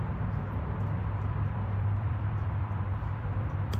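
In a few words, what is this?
golf club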